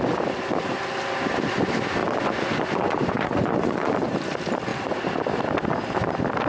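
Blizzard wind buffeting the microphone in irregular gusts, over the steady running of heavy mining machinery: a haul truck and an excavator.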